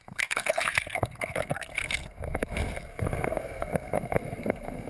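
Seawater splashing and sloshing around the camera at the surface, then, about two seconds in, the sound turns muffled, with low gurgling and bubbling as the camera goes under.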